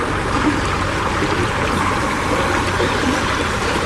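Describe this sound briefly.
Stream water flowing steadily over rocks, an even continuous wash of water.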